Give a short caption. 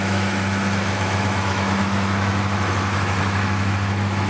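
John Deere 4020 tractor's six-cylinder engine running steadily, its speed stepping up and down a few times.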